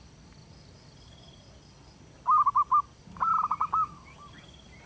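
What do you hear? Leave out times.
Zebra doves cooing.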